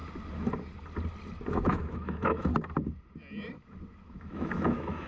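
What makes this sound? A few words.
kayak paddle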